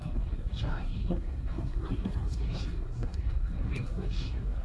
Taipei, Taiwan - Taipei Main Station
台北市 (Taipei City), 中華民國, 3 April, 16:57